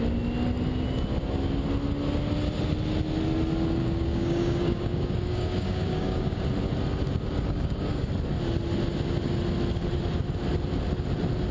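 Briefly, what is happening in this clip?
A 2009 Kawasaki Ninja 250R's parallel-twin engine running at road speed under heavy wind rush on the microphone.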